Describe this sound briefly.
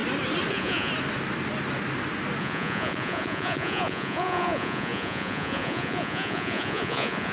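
Pitch ambience of a football match: players shouting and calling to each other over a steady background hiss.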